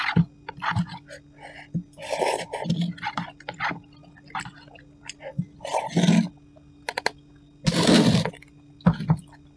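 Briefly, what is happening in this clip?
Close-up sounds of someone eating cup noodles.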